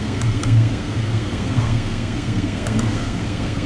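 A few faint, scattered clicks of a computer mouse, over a low steady hum.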